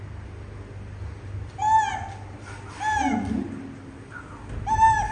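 Baby macaque giving short, high-pitched arched coo calls, each rising and falling in pitch: two about 1.5 and 2.5 seconds in, then two more close together near the end.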